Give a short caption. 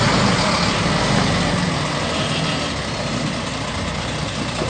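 Diesel engine of a Zoomlion QY50 50-tonne truck crane running, its pitch rising and falling a few times as it is revved.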